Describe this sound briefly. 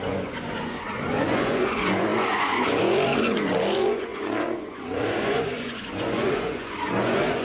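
A car spinning donuts: its engine revs up and down again and again while the tyres squeal and skid on the pavement.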